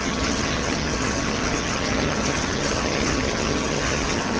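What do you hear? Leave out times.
Hydraulic baler and its feed conveyor running: a steady mechanical drone with a constant low hum.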